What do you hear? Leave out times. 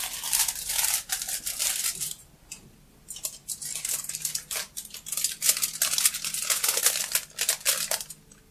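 A sheet of aluminum foil being crinkled and crumpled in the hands, a dense crackling that moves around the stereo microphone pair.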